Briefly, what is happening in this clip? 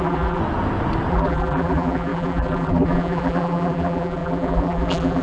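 Steady rumble of wind and road noise from riding an off-road Segway along a tarmac road.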